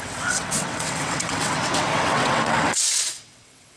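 Rustling and rubbing of styrofoam packing and plastic wrap being handled. A short, louder rustle about three seconds in, then the sound cuts off abruptly.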